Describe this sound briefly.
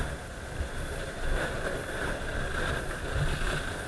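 Wind buffeting a GoPro's microphone during a downhill ski run, with skis hissing and scraping over packed snow.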